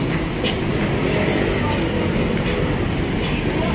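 City street ambience: a steady wash of traffic noise with faint voices of passers-by.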